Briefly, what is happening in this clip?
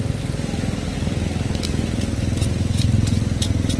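Tomahawk steak sizzling over a fire.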